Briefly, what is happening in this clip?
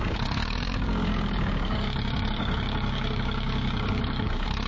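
Zetor 5211 tractor's three-cylinder diesel engine running steadily, its pitch shifting slightly a few times, with a few brief clattering noises.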